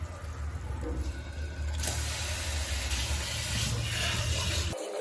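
Tap water running into a steel bowl of raw chicken pieces in a stainless steel sink as the chicken is rinsed. The hiss grows louder about two seconds in and cuts off suddenly near the end.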